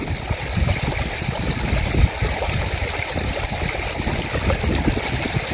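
A creek running steadily, with low gusts of wind buffeting the microphone.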